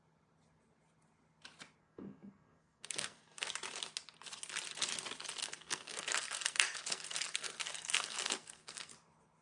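A few light knocks, then thin clear plastic bag packaging crinkling and rustling for about six seconds as a small toy elephant figure is worked out of it by hand.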